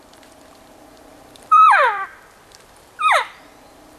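Cow elk mews blown on a mouth-held elk call: a longer mew about two seconds in that holds its pitch and then drops off, and a short falling one just after three seconds. The mews are varied in length and tone to sound like several cows talking, known as herd talk.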